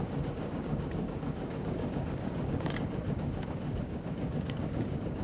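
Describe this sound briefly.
Sailboat's inboard engine running steadily under way.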